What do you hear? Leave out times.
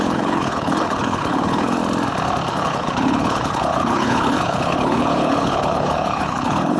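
KTM 300 EXC two-stroke enduro motorcycle engine running while being ridden, its revs rising and falling over and over with the throttle. A few sharp knocks stand out along the way.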